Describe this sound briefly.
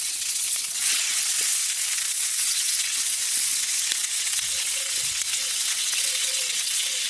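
Fish sizzling on a hot sadj pan over a campfire.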